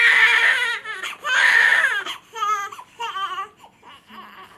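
Newborn baby crying: two long, loud wails, then shorter wavering cries that trail off into quieter fussing near the end.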